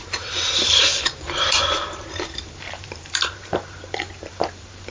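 Eating and drinking mouth sounds: swallowing gulps of a drink and chewing. A soft wet hiss in the first two seconds gives way to scattered small clicks.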